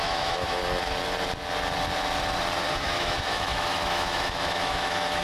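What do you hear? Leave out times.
Mobylette moped's small two-stroke engine running at a steady cruising speed, heard from on board with wind rushing over the microphone. The engine note shifts slightly in pitch a couple of times.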